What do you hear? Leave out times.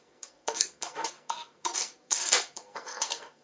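Metal spoon clinking and scraping against a salt jar and a metal bucket as salt is spooned and stirred into the water.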